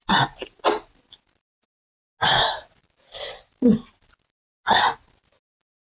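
Close-miked mouth noises of a person eating amala with black soup and fish: about six short, separate breathy sounds and smacks at irregular spacing, with quiet gaps between.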